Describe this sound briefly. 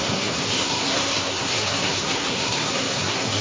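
Steady sizzle and hiss of chicken and vegetables frying in a wok.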